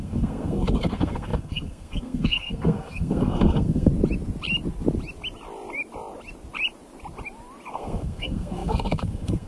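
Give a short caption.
Chukar partridges calling: many short, high notes in quick runs over a low, uneven rumbling noise.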